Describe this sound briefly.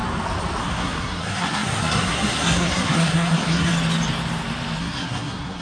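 Heavy diesel trucks passing on a downhill highway.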